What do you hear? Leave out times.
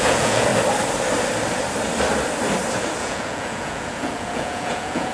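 Keihan Keishin Line 800-series train running through a sharp curve toward the Osakayama Tunnel.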